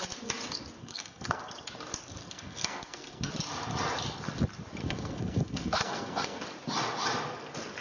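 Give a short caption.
Footsteps of airsoft players on a hard floor, with scattered irregular knocks and clicks.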